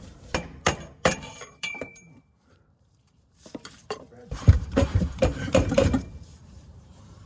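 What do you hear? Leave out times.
Rapid metallic clinks and knocks of tools and parts being worked under a car during transmission removal.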